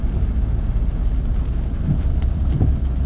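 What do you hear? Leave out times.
Car driving on a rain-wet street, heard from inside the cabin: a steady low rumble of engine and road, with scattered irregular taps and knocks.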